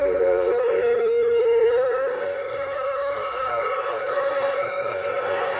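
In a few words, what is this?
siren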